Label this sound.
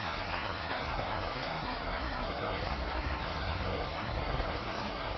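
outdoor ambience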